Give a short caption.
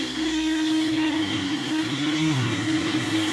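Aerus/Electrolux Globaltek Guardian C135B cylinder vacuum cleaner running, its hose nozzle worked over sofa upholstery and sucking up crumbs. There is a steady motor whine over rushing air, with a lower note that keeps rising and falling.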